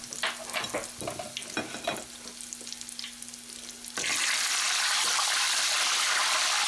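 Bisquick-battered banana chunks deep-frying in a pot of hot oil, crackling and popping. About four seconds in, a slotted metal skimmer goes into the oil and it suddenly breaks into a loud, steady sizzle: the skimmer was wet from the sink.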